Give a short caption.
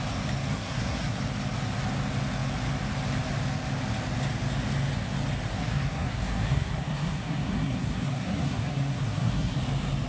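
John Deere tractor engine running steadily at an even speed.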